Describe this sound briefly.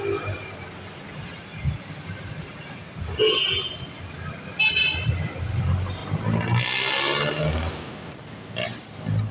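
Street traffic: motor vehicle engines running close by.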